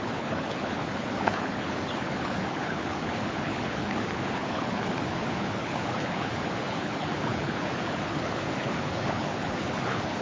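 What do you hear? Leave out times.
Water rushing steadily down a wooden mill flume, a constant even hiss with no change.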